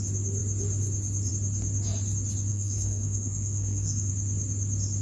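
Crickets trilling steadily in the background, over a low steady hum.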